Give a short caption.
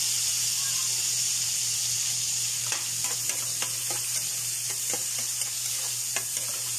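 Garlic and tomato sautéing in oil in a wok, with a steady sizzle.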